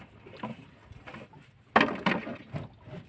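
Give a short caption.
Collapsible net crab traps being hauled aboard and folded in a small boat: irregular clusters of knocks and clatter from the trap frames against the hull, with the rustle of wet netting.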